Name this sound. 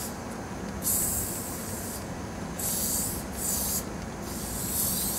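spray can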